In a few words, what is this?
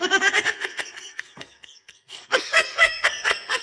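laughter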